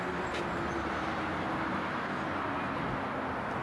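Steady background noise with a faint low hum that slowly drops in pitch, and a single click about half a second in.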